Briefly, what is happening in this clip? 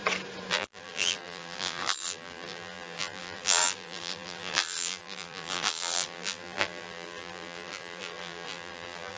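Small metal parts clinking and rattling on a steel workbench, a quick irregular run of sharp clicks, as the nuts and bolts holding the halves of a split motorcycle rim together are taken out.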